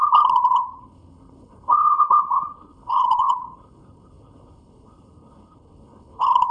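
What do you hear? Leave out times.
Zebra dove (perkutut) cooing.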